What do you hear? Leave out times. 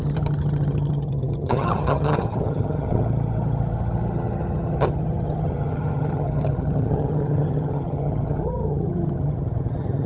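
Motorcycle engine running under way, heard from the bike, its note rising and falling a little with the throttle.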